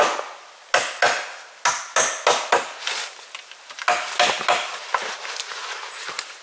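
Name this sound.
hatchet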